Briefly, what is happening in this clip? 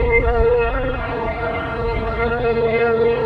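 Outdoor warning siren sounding one steady, unchanging tone, a public alarm over a refinery fire.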